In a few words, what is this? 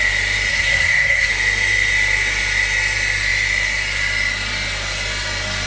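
tool grinder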